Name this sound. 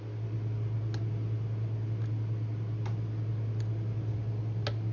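lock pick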